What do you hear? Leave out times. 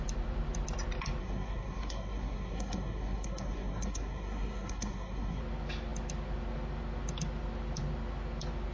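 Computer mouse buttons clicking now and then, often in quick pairs of press and release, over a steady low hum.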